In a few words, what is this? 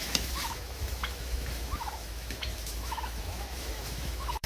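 turkey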